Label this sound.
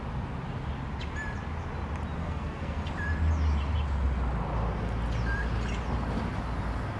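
bird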